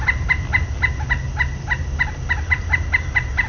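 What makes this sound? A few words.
animal call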